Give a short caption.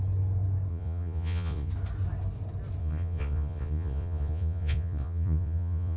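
Steady low rumble of a moving passenger vehicle heard from inside the cabin.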